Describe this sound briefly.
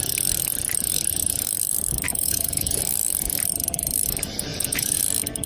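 Spinning reel being cranked to reel in a hooked shad, its gears turning, with a low steady rumble underneath.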